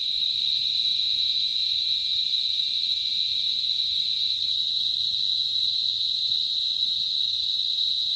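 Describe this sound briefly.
Cicadas calling in chorus: a steady, unbroken high-pitched drone.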